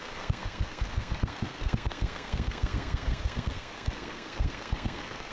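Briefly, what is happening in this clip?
Rain falling steadily as an even hiss.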